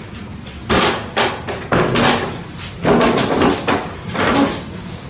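Footsteps going up a flight of stairs and on along a hallway floor: a run of uneven thuds and knocks, roughly one every half second to second.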